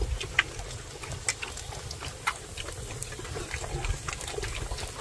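Pot of soup cooking over an open wood fire, with faint, irregular crackles and pops.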